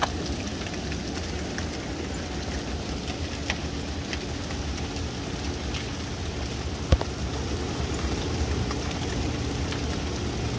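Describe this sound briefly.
Hail falling steadily, a continuous hiss of small pellets striking the deck and yard. A few sharp ticks stand out.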